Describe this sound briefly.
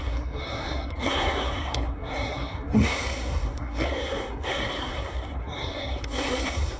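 A man breathing heavily and out of breath.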